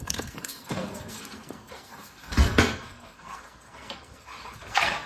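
A dog whimpering and giving a few short barks, with the loudest pair of sounds about two and a half seconds in.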